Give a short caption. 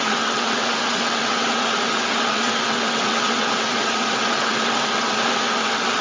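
Water gushing out of two PVC return outlets and splashing steadily onto the surface of an aquarium tank, the outlets still above the water line so the flow falls and churns in air bubbles. A steady mechanical hum runs underneath.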